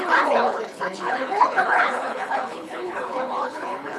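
Several people chatting at once: indistinct overlapping conversation, loudest in the first two seconds.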